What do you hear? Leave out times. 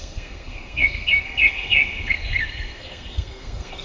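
Birds calling repeatedly in quick high chirping series.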